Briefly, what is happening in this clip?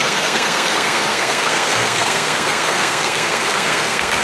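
Shallow mountain stream flowing over rocks: a steady rushing of water that holds even throughout.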